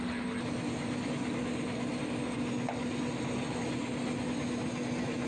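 Military helicopter's engine and rotor noise heard from inside its cabin: a steady low hum over a constant rushing noise, with one brief sharp click around the middle.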